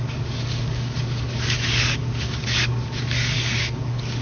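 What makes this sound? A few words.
yarn rubbing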